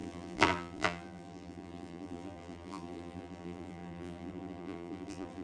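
Two sharp clanks of kitchenware close together about half a second in, then two fainter clicks later, over a steady hum and a faint, even sizzle of egg-dipped bread frying on a hot pan.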